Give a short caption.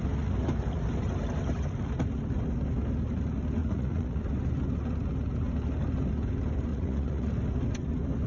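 A Tecnam P92 light aircraft's engine and propeller running loud through the cockpit during a roll along a dirt airstrip.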